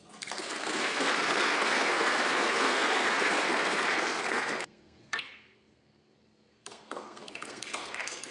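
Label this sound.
applause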